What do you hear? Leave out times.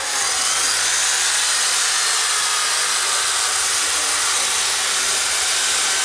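Corded electric Husqvarna chainsaws running and cutting into blocks of ice. The motor pitch rises and falls continuously as the chains bite and ease off.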